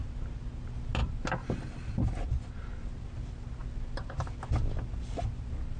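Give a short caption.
Hard plastic clicks and knocks from a truck sun visor being handled at its headliner mount while its screws are threaded in by hand, with a few sharp taps and some brief rustling.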